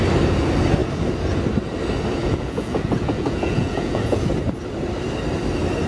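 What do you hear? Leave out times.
An Amtrak train of double-deck Superliner cars rolls past, with steady wheel-on-rail noise.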